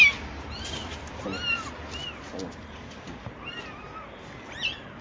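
Several very young kittens mewing over and over in high, arching cries. The loudest comes right at the start and the rest are fainter.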